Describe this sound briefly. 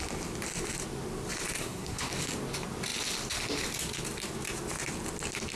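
Small plastic zip bags of diamond painting drills crinkling faintly as they are picked up, their zip seals pinched shut and set down on the table. Scattered soft ticks and rustles come from the bags and the loose drills shifting inside them.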